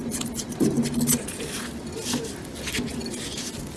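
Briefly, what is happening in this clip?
Wooden spoon stirring and mashing rolled oats and steamed sweet potato in a ceramic bowl.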